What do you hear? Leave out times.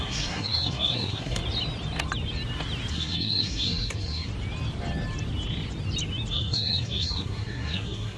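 Wild birds singing: high, wavy chirping phrases repeat over and over.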